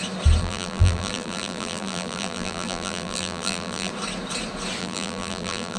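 A utensil stirring a cheese sauce around a stainless steel saucepan on an induction hob, with light metallic ticks about three times a second over a steady low hum. Two short dull thumps, about half a second apart, come near the start and are the loudest sounds.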